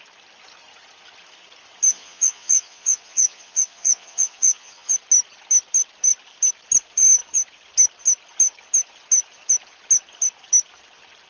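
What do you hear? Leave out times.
Common kingfisher calling.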